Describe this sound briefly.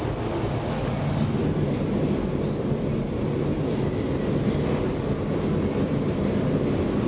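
1999 KONE inclined traction elevator running along its inclined track, heard from inside the cab.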